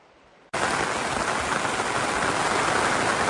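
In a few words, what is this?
rain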